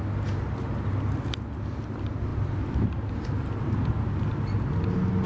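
A motor vehicle's engine running with a steady low hum, its pitch rising a little about four and a half seconds in.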